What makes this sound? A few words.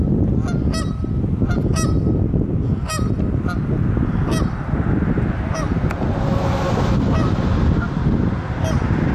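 goose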